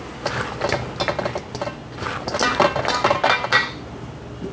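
A silicone spatula tossing fried chicken pieces in sticky glaze in a metal bowl: a quick run of clattering and scraping knocks against the metal, fading out about four seconds in.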